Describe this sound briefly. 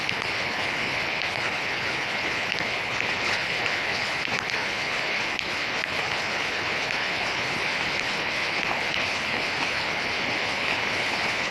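Steady rain falling on forest foliage, with irregular sharp taps of drops landing close by.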